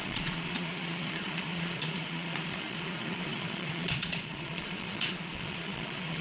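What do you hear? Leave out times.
Fingernails tapping and clicking on the plastic underside of an Acer laptop, in irregular sharp clicks that come in small clusters, over a steady low hum.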